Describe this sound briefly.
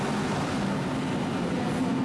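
Locomotive-hauled passenger train rolling past in an underground station.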